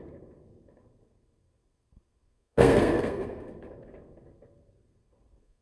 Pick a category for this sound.
Sound effects > Objects / House appliances